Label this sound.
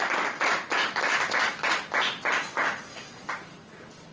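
clapping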